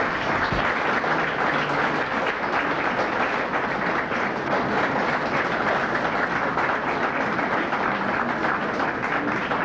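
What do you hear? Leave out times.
A crowd applauding.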